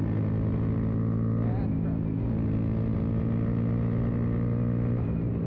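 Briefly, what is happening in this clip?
Honda Grom's small single-cylinder four-stroke engine heard from the rider's seat while riding, over a steady rumble of wind on the microphone.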